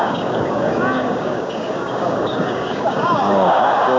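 Arena crowd noise: a steady roar of many voices on muffled old TV broadcast audio, with single shouts rising above it about a second in and again near the end.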